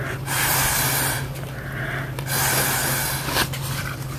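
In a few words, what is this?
blowing through straw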